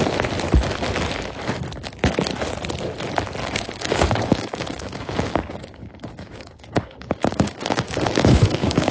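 Packing paper being handled and pulled from a shipping box: irregular rustles with scattered sharp crackles. It goes quiet for about two seconds past the middle, and louder crackles return near the end.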